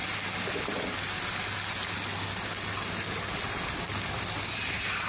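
Potatoes and spice masala in a hot pan sizzling as water is added for the gravy: a steady hiss with a few faint pops.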